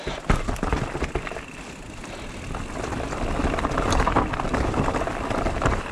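Haibike SDURO FullNine 4.0 electric mountain bike riding over a rough forest trail: tyres on roots and stones, with many quick clattering knocks from the bike. The noise builds about two and a half seconds in.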